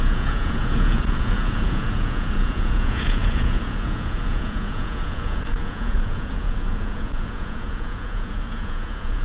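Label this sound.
motorcycle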